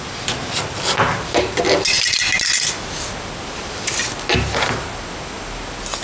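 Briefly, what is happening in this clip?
A cat scratching and pawing, its claws scraping and clicking against a wooden door and the tiled floor in irregular clusters of short, sharp scrapes.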